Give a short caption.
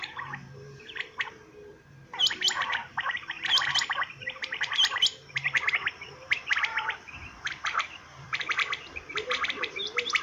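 Quail calling: fast runs of short, clipped notes packed closely together.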